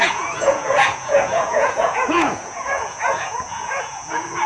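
Pack of hunting dogs barking and yelping, many short overlapping barks coming one after another, over a steady high-pitched tone.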